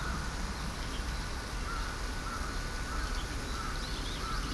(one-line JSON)
{"title": "water fall, Shoseien, Kyoto - dark green lights, subtle maple leaves ornaments above", "date": "2014-10-31 13:37:00", "description": "gardens sonority\nbirds, crow, traffic noise", "latitude": "34.99", "longitude": "135.76", "altitude": "37", "timezone": "Asia/Tokyo"}